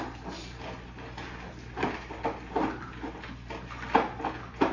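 Close-up eating sounds of someone chewing pot roast from a spoon, coming as irregular short mouth noises over a steady low background hum.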